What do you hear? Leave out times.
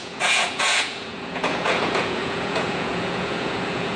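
A steady machine-shop hum.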